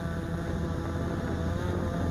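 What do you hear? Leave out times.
Blade 350 QX quadcopter's four brushless motors and propellers running in flight, heard through a camera mounted on the drone itself. A steady whine made of several tones that drift slightly up and down in pitch.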